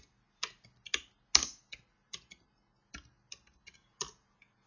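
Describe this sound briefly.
Computer keyboard typing: a run of about seventeen separate, irregularly spaced keystrokes as a short command is typed into a command prompt and entered.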